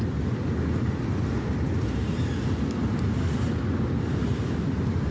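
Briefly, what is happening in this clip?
Car ferry's engines running at the dock: a steady low rumble that holds an even level throughout.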